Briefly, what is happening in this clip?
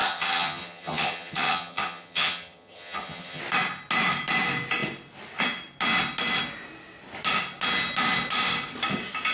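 Blacksmith's hand hammer striking hot flat steel bar on an anvil.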